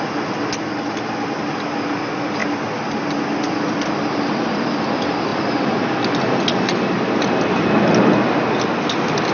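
Sharp metallic clicks and clinks of climbing hardware, carabiners and a rope ascender, being clipped and handled: one loud click about half a second in and a run of lighter clicks in the second half. Steady street traffic noise underneath.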